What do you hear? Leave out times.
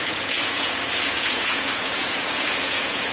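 Heavy rain pouring steadily, with frequent sharp spatters of drops hitting nearby surfaces.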